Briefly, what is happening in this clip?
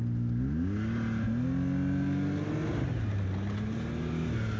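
Arctic Cat XF snowmobile engine pulling away.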